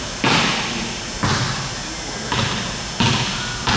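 A basketball bouncing on a hardwood gym floor, about five separate bounces roughly a second apart, each echoing through the large hall.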